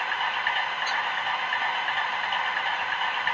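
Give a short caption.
Piko sound decoder in a model BR 232 diesel locomotive playing its diesel-engine idling sound through the model's small speaker, steady and tinny.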